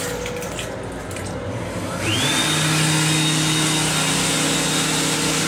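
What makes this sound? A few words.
hand dryer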